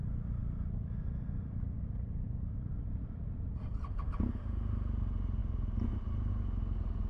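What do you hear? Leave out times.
Motorcycle engine running steadily.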